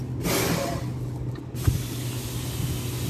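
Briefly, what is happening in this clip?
Flatbed tow truck's engine running with a steady low hum.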